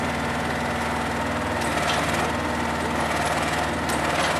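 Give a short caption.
Diesel truck engine running steadily to drive a truck-mounted hydraulic loader crane lifting a concrete block, with a steady whine over the engine.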